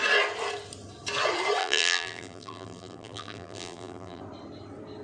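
A ladle stirring a watery masala in a pressure cooker pot: liquid swishing and sloshing for about two seconds, then quieter, with a few light clinks of the ladle against the pot.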